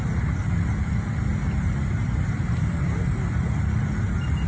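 Steady low outdoor rumble with faint, indistinct voices in the distance.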